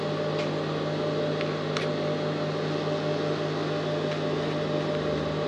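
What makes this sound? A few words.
electric hum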